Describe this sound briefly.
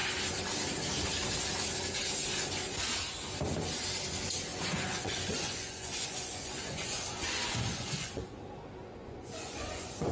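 Workshop noise: a steady hiss over a faint machine hum, with scattered knocks and clatters as slippers are handled on the worktable.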